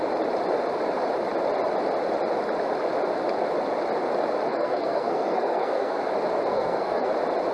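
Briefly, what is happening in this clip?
Steady rush of shallow river water flowing over rocks and through a metal sluice box set in the current.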